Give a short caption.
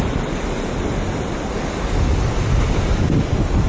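Waves breaking and washing up a sandy beach, swelling and easing in surges, with wind rumbling on the microphone.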